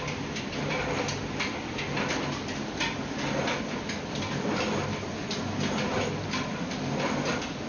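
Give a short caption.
Screw-type oil expeller running while pressing mustard seed: a steady mechanical hum with a continual rapid clatter of metal knocks and clicks.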